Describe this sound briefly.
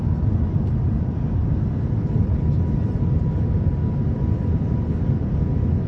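Shanghai maglev train running at high speed, heard from inside the passenger cabin: a steady low rumble of air and running noise with a faint steady whine.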